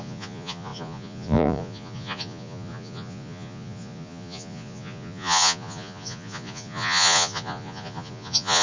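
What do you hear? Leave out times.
Close-up mouth sounds of eating spicy cheese instant noodles: chewing.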